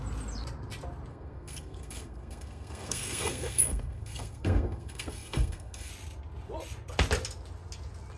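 Trials bike tyres and frame knocking on wooden pallets: a few sharp thuds, starting about three and a half seconds in, as the bike is hopped up onto a pallet step and dropped back down.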